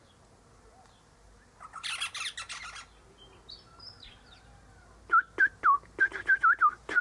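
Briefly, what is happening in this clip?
Eastern rosella parrot calling in bouts.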